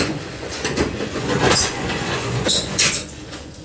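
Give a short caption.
Wooden furniture being shifted by hand: a series of sharp knocks and clacks of wood on wood.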